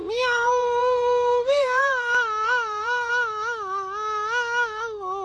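A woman singing one long held high note, starting about a quarter second in, first steady and then with a wide wobbling vibrato; the pitch sinks a little near the end.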